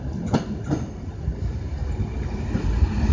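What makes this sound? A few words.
electric train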